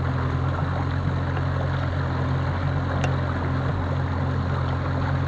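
Outboard motor running steadily at low trolling speed, a constant low hum, with a faint tick about three seconds in.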